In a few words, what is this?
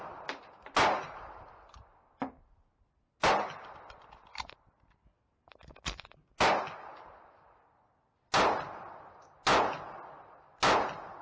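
pistol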